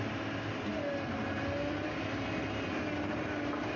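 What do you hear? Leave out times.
Komatsu PC200 excavator's diesel engine running steadily under load as it digs.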